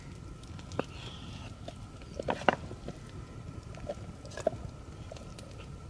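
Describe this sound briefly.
Knife cutting raw meat on a wooden cutting board.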